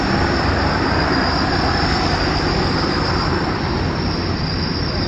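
Steady night-time outdoor background: a low, even rumble like distant traffic, with a steady high-pitched insect trill, likely crickets, running underneath. No firework bangs are heard.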